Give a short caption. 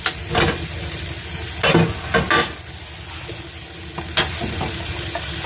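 Chicken pieces and potatoes sizzling as they stir-fry in a wide pan over a gas burner, turned with a wooden spatula that knocks against the pan now and then.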